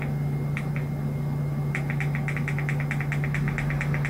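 Remote control buttons clicking, pressed to step the LED ceiling light's colour temperature: two pairs of clicks, then a fast run of about eight clicks a second from about two seconds in. A steady low hum underneath.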